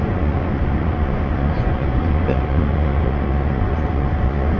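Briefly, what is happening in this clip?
Steady hum and whir inside a stationary Siemens C651 train car with its doors open.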